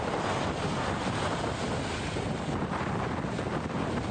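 Strong wind buffeting the microphone, a steady low rumble over the sound of surf washing onto a sandy beach: the gusty wind ahead of an arriving summer thunderstorm.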